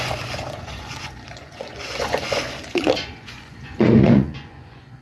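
Hot water pouring from a jug into a stainless steel pot of green peas, running for just over a second and then trailing off. About four seconds in comes a single sudden loud knock.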